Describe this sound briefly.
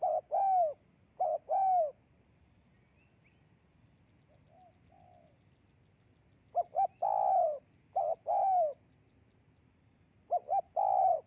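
Spotted doves cooing.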